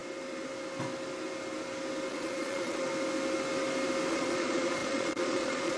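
Steady whirring machine hum with a few constant tones in it, growing gradually louder, with a momentary dropout a little after halfway.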